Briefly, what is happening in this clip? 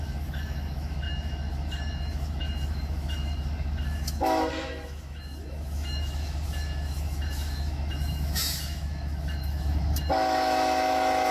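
Diesel freight locomotive approaching with a steady low engine rumble, sounding its air horn.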